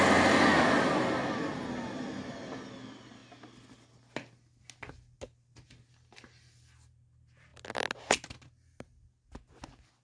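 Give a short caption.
2007 Eureka High Filtration commercial upright vacuum cleaner running on carpet with a steady whine.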